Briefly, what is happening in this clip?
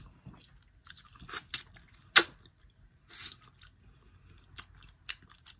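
Eating a boiled crab leg: irregular wet chewing and biting with scattered crackling clicks.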